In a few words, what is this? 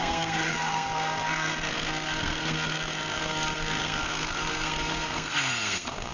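brush cutter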